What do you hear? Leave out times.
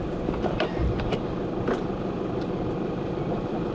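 Handling noise.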